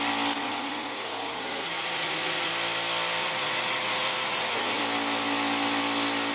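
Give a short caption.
Vacuum cleaner motor running steadily with a high whine while its nozzle is drawn over fabric sofa upholstery.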